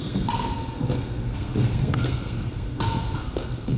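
Pickleball rally: sharp pocks of paddles striking the hollow plastic ball, about four hits spaced roughly a second apart, some ringing briefly after the strike.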